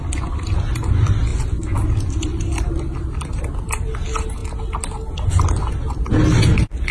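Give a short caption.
Baby monkey biting and chewing a strawberry: many small wet clicks and smacks over a steady low rumble.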